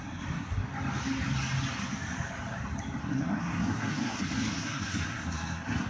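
Double-stack intermodal freight train rolling past: a steady low rumble of steel wheels on the rails.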